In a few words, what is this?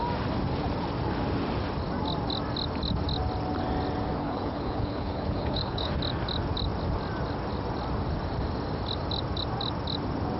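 insect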